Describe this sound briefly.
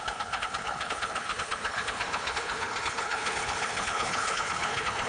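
A 7¼-inch gauge miniature steam locomotive passing close by at speed.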